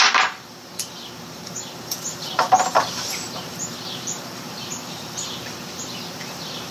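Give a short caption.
Pens being driven point-first into a wooden board.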